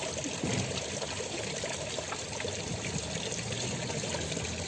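Fountain water splashing and trickling steadily into its stone basin.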